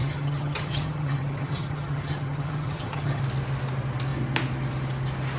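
Soft scattered clicks and rustles of gloved hands handling a person's forearm and wrist, with one sharper click a little before the end, over a steady low hum.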